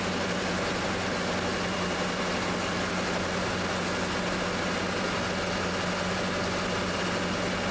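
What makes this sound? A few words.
boat engine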